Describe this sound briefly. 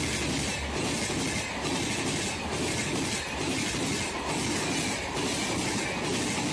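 Gatiman Express passing.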